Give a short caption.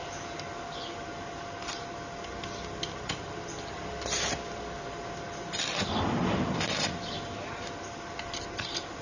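Handling of small hard parts at a workbench.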